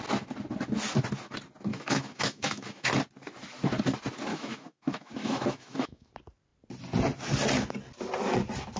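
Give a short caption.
Cardboard shipping box being opened and unpacked by hand: irregular rustling, scraping and tearing of cardboard, with sharp knocks as cardboard product boxes are pulled out and set down, and a few short pauses.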